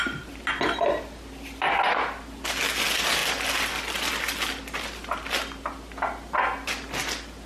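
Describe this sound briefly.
Glass jars and cork lids being handled and set down on a countertop: several sharp clinks and knocks of glass, one ringing briefly.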